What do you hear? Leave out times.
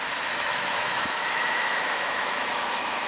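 A car engine idling steadily.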